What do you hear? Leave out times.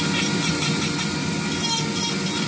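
Dremel rotary tool running at high speed, a small ball burr grinding into wood as it carves, a steady whine that wavers slightly in pitch as the burr bites.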